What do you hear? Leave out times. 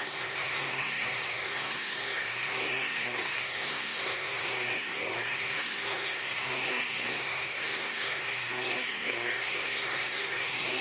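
A Blade Alpin 520 petrol brushcutter's two-stroke engine runs hard through tall, dense grass.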